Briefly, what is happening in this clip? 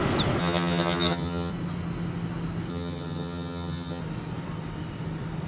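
Fire engine's engine running with a steady low hum.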